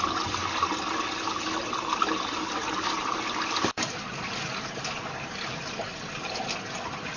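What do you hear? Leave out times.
Flowing river water.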